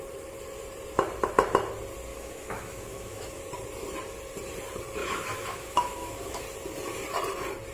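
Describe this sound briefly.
Soya chunks, onion and potato frying in oil in an aluminium pressure cooker, with a faint steady sizzle.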